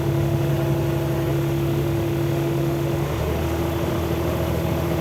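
Fishing boat's engine running steadily, its note shifting about three seconds in.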